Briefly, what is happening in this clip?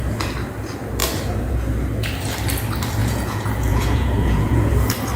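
Eating by hand close to the microphone: chewing a mouthful of rice with potato and egg, with soft wet squishes and scattered clicks as fingers mix the rice on the plate.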